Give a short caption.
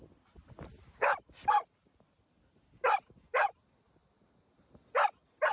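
A dog barking.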